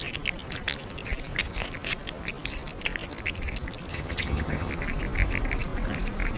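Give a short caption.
A cat chewing meat with irregular wet clicks and smacks.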